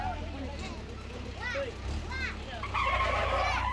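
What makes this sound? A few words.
screaming riders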